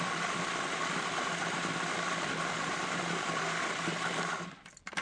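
Electric food processor running for about five seconds as it chops the sofrito's peppers and epazote leaves, a steady motor hum under the noise of the blades; it winds down near the end, followed by a couple of short clicks.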